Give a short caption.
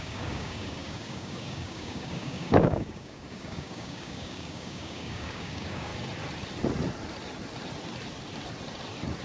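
Wind blowing over the microphone above open sea water.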